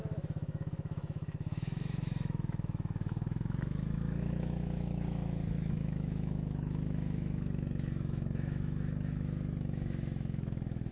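Motorcycle engine running as the bike rides along a muddy grass trail. Its note rises a little about three and a half seconds in, holds, and settles back near the end.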